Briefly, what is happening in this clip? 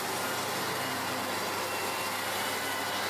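Miele S8330 2200 W cylinder vacuum cleaner running with the STB-205 turbo brush pushed back and forth over carpet: a steady suction rush with a faint whine that wavers in pitch with the strokes.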